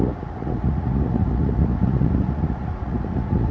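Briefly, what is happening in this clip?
Ise Railway diesel railcar's engine idling at a standstill, a steady low rumble that swells now and then.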